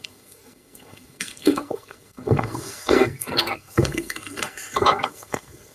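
A plastic water bottle being handled, with water sloshing inside and the plastic clicking and crinkling in short, irregular bursts; the sharpest clicks come about a second in.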